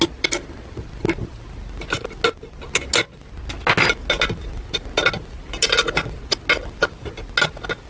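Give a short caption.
Metal clinks, taps and clicks as parts and a socket tool are worked on a cast-iron coffee grinder during reassembly.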